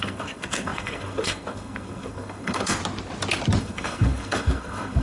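Scattered light clicks and taps of a screwdriver working the terminal screws of a plastic junction box, with a few dull knocks in the second half.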